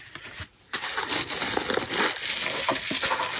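Plastic wrapping crinkling as a small wrapped figurine is unwrapped by hand, starting about a second in.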